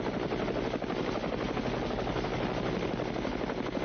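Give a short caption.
Helicopter rotor chopping rapidly and steadily, with a constant thin high whine running over it.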